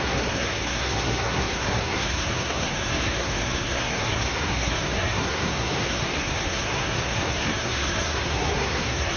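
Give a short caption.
Steady, even hiss of noise that does not change throughout, with no distinct sounds standing out.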